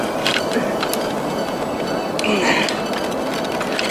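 A few sharp clicks from a lineman's hand-operated lever hoist as its handle is worked, over a steady background hiss.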